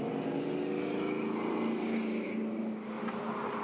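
Steady machine-like drone with a low hum, easing off about three seconds in.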